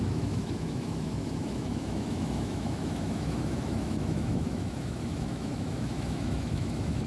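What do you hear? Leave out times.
600-ton cooling tower running.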